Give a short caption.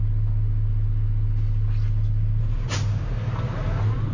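Large delivery truck's engine running at a steady idle.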